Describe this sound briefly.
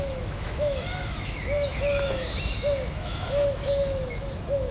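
Outdoor ambience: birds chirping, over a steady low rumble.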